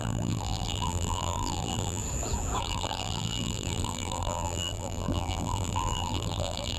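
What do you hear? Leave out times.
Bush ambience: birds chirping and calling over and over in short notes, with a steady high insect drone.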